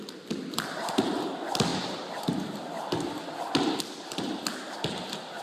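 Jump rope doing double unders: sharp clicks of the rope ticking on a hard floor, each jump's landing a low thud, in an even rhythm of about three jumps every two seconds.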